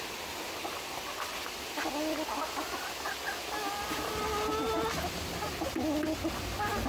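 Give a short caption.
A flock of domestic hens clucking.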